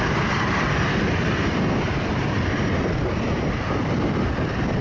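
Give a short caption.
Boeing 767-300's twin jet engines passing close overhead on landing approach.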